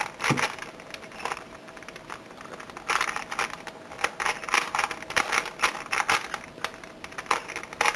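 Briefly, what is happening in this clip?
3x3 Rubik's cube being turned fast in a speedsolve: rapid bursts of plastic clicking and clacking from the turning layers, broken by brief pauses.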